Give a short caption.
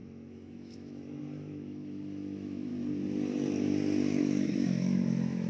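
A motorcycle passing by.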